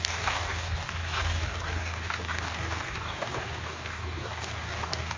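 Shallow water running steadily along a street gutter, with occasional small splashes as a child sits and kicks in the flow.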